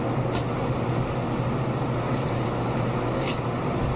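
Steady loud mechanical hum with a rushing noise behind it, broken by two brief high scrapes, one about half a second in and one near the end.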